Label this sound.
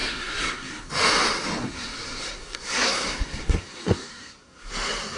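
breathing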